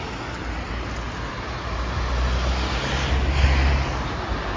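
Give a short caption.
Road traffic: cars passing on a city street, a steady rumble of engines and tyres.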